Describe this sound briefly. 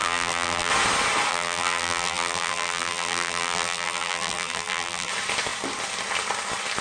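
Neem leaves sizzling and crackling in hot oil in a small kadai.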